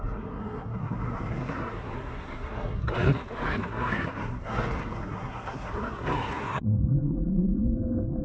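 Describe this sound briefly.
Traxxas X-Maxx 6S brushless electric RC monster truck driving on loose dirt.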